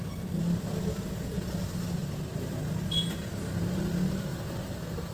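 Steady low drone of a vehicle engine heard from inside, with one small sharp click about three seconds in.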